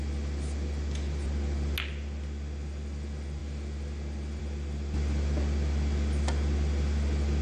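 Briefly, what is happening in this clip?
Snooker balls clicking.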